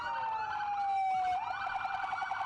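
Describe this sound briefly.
Several fire truck and emergency vehicle sirens wail and yelp at once, their rising and falling tones overlapping.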